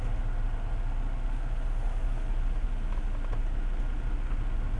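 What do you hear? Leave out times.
Car engine idling, heard from inside the cabin as a steady low hum.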